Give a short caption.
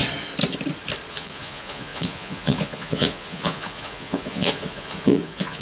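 A hand tool working and prying at the metal and plastic parts of an X-ray controller joystick assembly.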